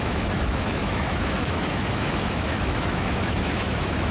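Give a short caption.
Steady rain falling on the street and the leaves of a tree, an even hiss with scattered louder drop ticks.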